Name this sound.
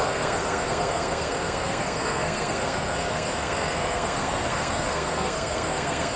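insects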